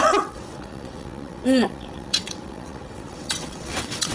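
Two short vocal hums, then scattered sharp clicks and taps over a faint hiss: close-miked noise from eating fruit and from a hand moving right up against the camera.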